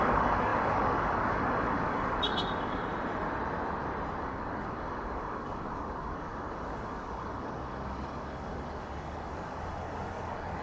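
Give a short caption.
City street traffic: a steady wash of passing cars that slowly grows quieter.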